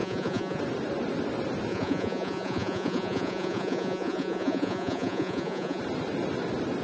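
Fast river water rushing steadily, with white water churning around a bridge pier: an even, unbroken hiss.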